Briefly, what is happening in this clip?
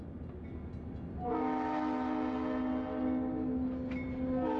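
Diesel freight locomotive's air horn blowing over the rumble of the passing train.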